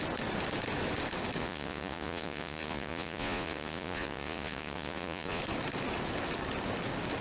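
Underwater ambience picked up by a camera beneath the sea surface: a faint, steady hiss with irregular sharp clicks, about one or two a second.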